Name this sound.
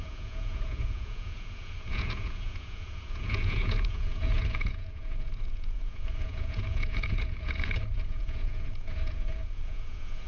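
engine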